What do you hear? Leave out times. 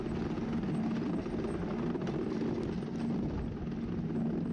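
Tractor's diesel engine running steadily under load while pulling a plough, with a few sharp clicks.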